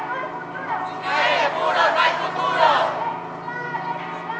Av. Juan de Palafox y Mendoza, Centro histórico de Puebla, Puebla, Pue., Mexique - "No Hay Planeta B" - Puebla 2019
Puebla (Mexique)
Sur la place Central (El Zocalo) des étudiants manifestent pour le respect et la protection de la planète.